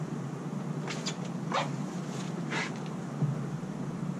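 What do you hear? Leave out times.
Wooden beehive boxes knocking as a heavy, frame-filled hive body is lifted, carried and set down. There are a few sharp knocks.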